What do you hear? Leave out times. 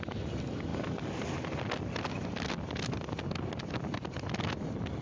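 Wind buffeting the microphone over the steady engine and tyre noise of a motorcycle being ridden at a constant speed.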